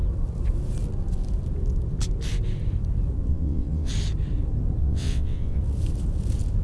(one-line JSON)
{"title": "Unnamed Road, Louth, UK - grey seals soundscape ...", "date": "2019-12-03 10:43:00", "description": "grey seals soundscape ... parabolic ... a large pup having a snort and a sneeze ... bird call ... redshank ... skylark ... all sorts of background noise ...", "latitude": "53.48", "longitude": "0.15", "altitude": "1", "timezone": "Europe/London"}